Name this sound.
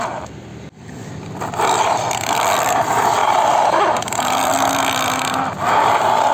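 toy vehicle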